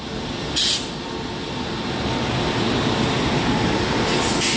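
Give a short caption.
Indian Railways electric locomotive and its coaches rolling slowly past, the rumble of wheels on the rails growing louder as it comes alongside.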